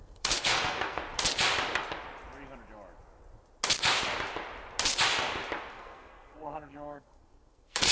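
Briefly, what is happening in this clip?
AR-15-style rifle firing 62-grain 5.56 rounds as single aimed shots, five in all.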